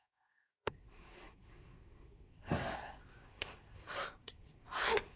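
A sharp click about a second in, then a person gasping and breathing sharply three or four times over faint room tone, with a couple of small clicks.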